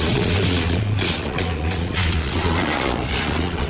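Black plastic wrapping on a cardboard parcel rustling and crinkling as it is handled, with a few sharper crackles and a steady low hum underneath.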